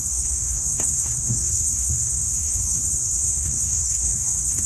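Steady high-pitched chorus of insects, with a low wind rumble underneath and a few faint clicks.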